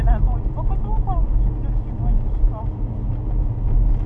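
Steady low rumble of a car's engine and road noise, heard from inside the moving cabin.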